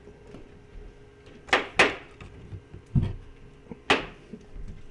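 Cardboard blaster boxes being handled on a tabletop: a few sharp cardboard clacks and scuffs, a pair about two seconds in and another near four seconds, over a faint steady hum.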